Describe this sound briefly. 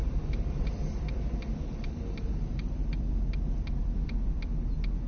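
Car driving, with steady engine and tyre-on-road rumble heard from inside the cabin.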